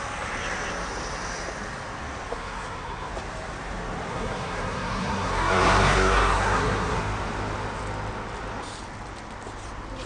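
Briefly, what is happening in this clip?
Road traffic passing by.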